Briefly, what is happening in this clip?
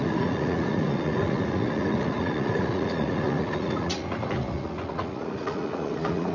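Metal lathe running steadily while a single-point tool cuts a screw thread into a steel truck axle shaft, the drive humming under the hiss and whine of the cut.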